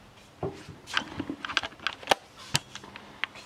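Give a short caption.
Irregular light clicks and knocks, a dozen or more short ones scattered unevenly, with quiet between them.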